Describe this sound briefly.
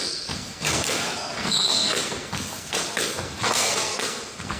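Quick footwork on a wooden squash court floor: irregular thuds of landing feet, with short high squeaks from shoe soles gripping the boards.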